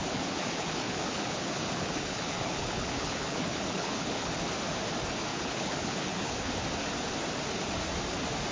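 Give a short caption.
Waterfall pouring off a rock ledge into a pool.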